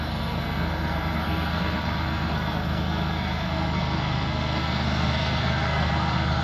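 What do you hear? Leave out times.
BNSF diesel-electric freight locomotives running as they approach, a steady low engine drone that grows steadily louder as the train nears.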